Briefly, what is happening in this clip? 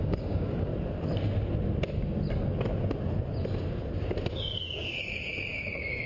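Skateboard wheels rolling on a mini ramp with occasional clacks of the board, over a steady low rumble.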